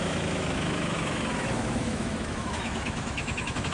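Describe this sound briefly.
Street traffic in which a vintage Carris tram runs on its rails and small tuk-tuk motors pass.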